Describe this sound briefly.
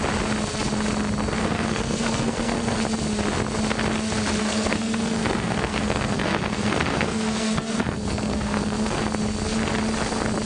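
A multirotor drone's electric motors and propellers buzzing steadily, close to the onboard camera, the pitch wavering slightly up and down as the drone holds its position. Wind rushes across the microphone.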